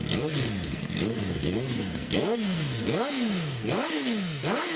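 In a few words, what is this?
motorcycle exhaust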